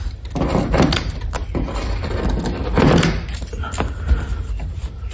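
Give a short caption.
Scissors cutting fiberglass mat: an irregular run of short snips and crinkly handling noise.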